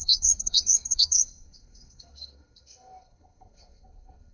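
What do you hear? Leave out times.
Cinereous tit (gelatik batu) singing loudly in four bouts of sharp, high, repeated notes, each note dropping in pitch.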